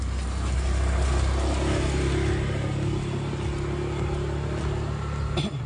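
A low, steady motor rumble like a running engine. It builds over the first second or so and eases off near the end, with a steady tone above it through the middle part.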